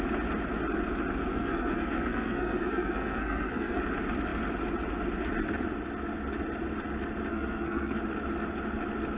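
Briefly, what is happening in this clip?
Wood lathe running at a steady speed, its motor giving a constant hum, while strips of sandpaper are held against the spinning turned wood.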